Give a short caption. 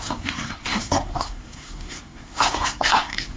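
Irregular sharp clicks, taps and rustles of a canvas sneaker and its laces being handled while a kitten paws at the shoe.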